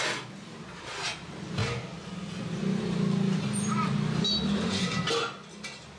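Several sharp metallic clanks and knocks as a steel truck rim is handled at a lathe, over a steady low machine hum that drops away about five seconds in.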